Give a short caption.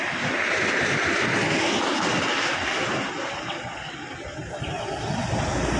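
Motor vehicles passing by on the road, one after another, each swelling and fading.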